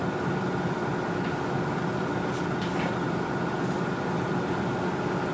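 A steady mechanical hum with two faint steady tones, and a few faint clicks around the middle.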